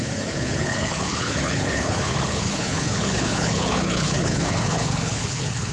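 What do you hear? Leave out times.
Outdoor background of road traffic.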